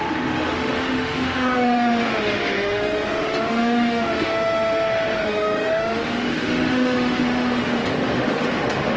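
Caterpillar 953 track loader's diesel engine working hard as the bucket digs into a dirt pile and lifts a load, its pitch sagging and rising again with the load, over a steady noisy clatter of the machine.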